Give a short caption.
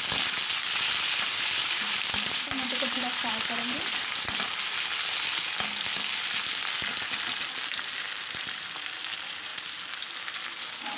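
Chopped tomatoes sizzling in hot oil in a steel kadhai, with dense crackling.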